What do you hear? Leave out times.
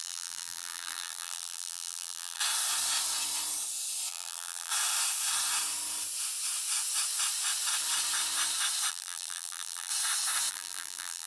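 Airbrush spraying thinned paint in light, dry passes: a steady hiss of air.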